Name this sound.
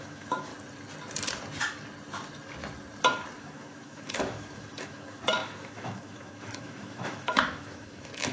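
spatula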